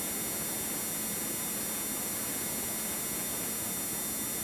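Loud, steady hiss of an old videotape recording's noise floor, with several faint fixed high tones running through it. No clear voice stands out.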